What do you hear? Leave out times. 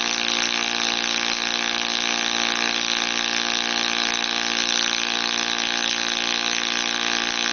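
Pulsed MIG welding arc burning steadily on 1.2 mm metal-powder-cored wire (FLUXOFIL M8) from a MAHE sy-MIG 420 CWK pulse power source: a continuous, even hiss with a steady hum of several fixed tones beneath it, unbroken throughout.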